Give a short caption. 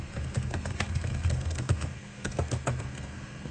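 Typing on a computer keyboard.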